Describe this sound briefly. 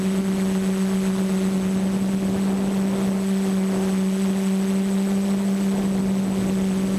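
QAV 500 quadcopter's electric motors and propellers humming steadily in flight, heard up close from the camera on board, with a thin high whine above the hum.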